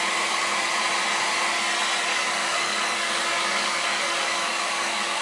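An 800-watt heat gun running steadily, blowing hot air onto pizza cheese: an even rush of air over a constant motor hum.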